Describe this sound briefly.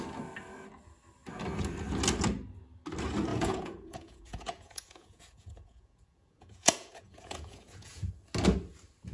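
Grundig GVP 500R VHS cassette player's tape mechanism at work.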